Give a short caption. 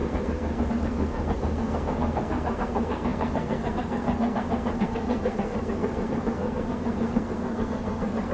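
Narrow-gauge steam locomotive chuffing in a fast, even rhythm of exhaust beats with steam hiss as it hauls a passenger train past.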